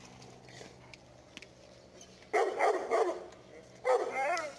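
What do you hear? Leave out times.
Bully Kutta (Pakistani mastiff) barking in short bursts.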